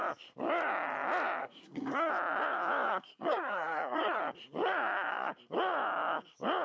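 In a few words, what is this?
dog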